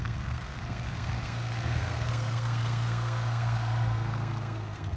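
A small Ford Festiva hatchback's engine running at steady low revs as the car rolls slowly past close by. The hum swells in the middle and fades near the end.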